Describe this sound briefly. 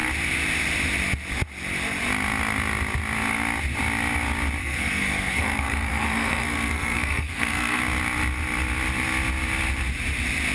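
Honda TRX450R quad's single-cylinder four-stroke engine revving hard at speed. Its pitch climbs repeatedly and drops back with brief dips as the rider shifts and blips the throttle, over steady wind rush on the helmet microphone.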